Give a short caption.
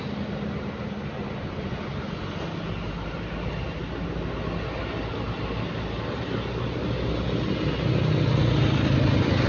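Road traffic passing.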